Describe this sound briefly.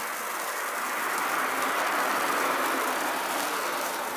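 Hand-held Suruga-made spark firework (supāku hanabi) burning with a steady hiss and a light scattering of crackles as it throws sparks.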